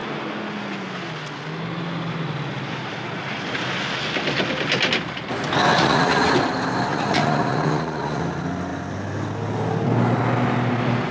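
Tanker truck's diesel engine running as the truck drives past and pulls away, its pitch shifting up and down, with a louder, noisier surge about five seconds in.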